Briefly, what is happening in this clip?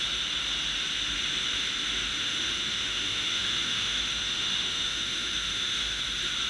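Steady in-flight noise of an IAR IS-28M2 two-seat motor glider, heard from a camera mounted outside on the airframe: a loud, even rush of air with a hiss on top that does not change.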